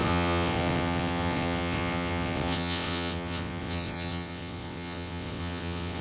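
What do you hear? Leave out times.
Anderson PTP-3013 CNC machining centre working a wood panel: the spindle runs with a steady whine over the noise of cutting and the machine's motion.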